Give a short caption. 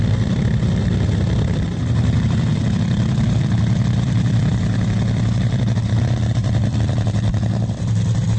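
Top Fuel dragster's supercharged nitromethane V8 idling with a steady heavy rumble.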